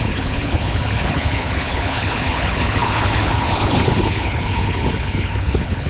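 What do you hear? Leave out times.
CSX double-stack intermodal train rolling past: a steady rumble and clatter of loaded container well cars on the rails, with thin high wheel squeals now and then.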